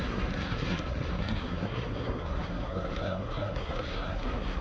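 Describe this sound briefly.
Steady wind rushing over the microphone of a camera on a moving bicycle, a constant low rumble mixed with road noise and a faint steady hum.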